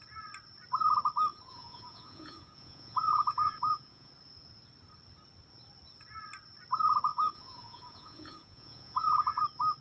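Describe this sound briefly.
Zebra dove (perkutut) cooing.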